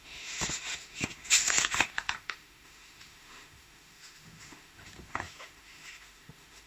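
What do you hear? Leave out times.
Pages of a paperback picture book being handled and turned.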